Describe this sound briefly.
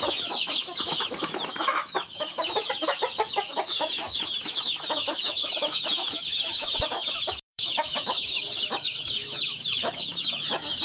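A chorus of many young chicks peeping continuously in high, rapid chirps, with lower clucking calls mixed in beneath.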